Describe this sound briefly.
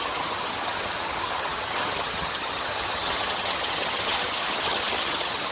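Outdoor rural ambience.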